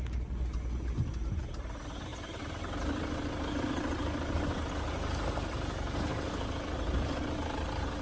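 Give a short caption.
Car engine running and tyre noise, heard from inside the cabin while driving slowly over rough, rocky ground. A steady low rumble throughout.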